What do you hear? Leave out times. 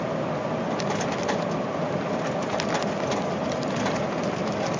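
Inside the cab of a MAN TGA 480 truck on the move: a steady drone of its straight-six diesel engine and road noise with a held hum, and frequent light clicks and rattles.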